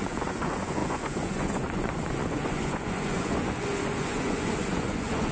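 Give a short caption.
A motor running steadily under heavy wind buffeting on the microphone.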